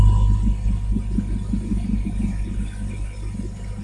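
Low steady hum from workbench equipment, with faint irregular ticks, slowly fading.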